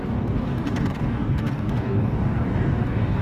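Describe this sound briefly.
Airbus A350-900 jet engines heard from inside the cabin, spooling up for takeoff: a steady low rumble.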